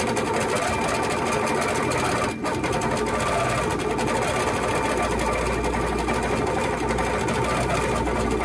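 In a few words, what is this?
sewing machine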